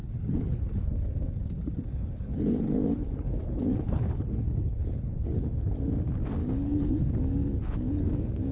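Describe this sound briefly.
Dirt bike engine under way on a trail over a heavy low rumble.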